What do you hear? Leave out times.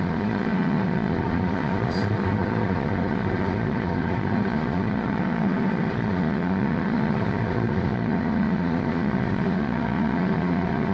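Terex RH400 hydraulic mining shovel's engines running with a steady, loud drone.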